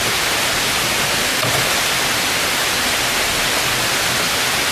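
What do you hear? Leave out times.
Steady hiss of falling water.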